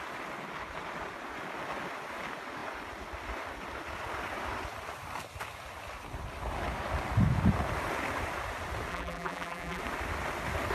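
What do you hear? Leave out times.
Steady hiss of skis sliding over packed snow, swelling and easing as the skiers move, with wind on the microphone and a few soft low buffets.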